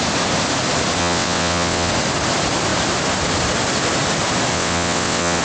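Steady rush of a waterfall, water cascading over rock slabs into pools.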